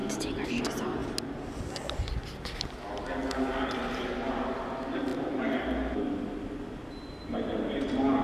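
Indistinct human voices in a large hall, with no clear words.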